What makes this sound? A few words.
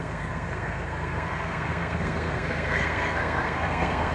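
engine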